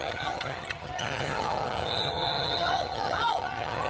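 Basketball game sounds in a large gym: the ball bouncing a few times early on, a hubbub of players' and spectators' voices, and several short sneaker squeaks on the court about three seconds in.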